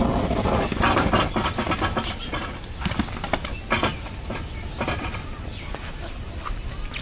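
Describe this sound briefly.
Hands patting and pressing flatbread dough flat on a hot iron griddle over a wood fire: irregular soft pats and taps, bunching into quick runs at times.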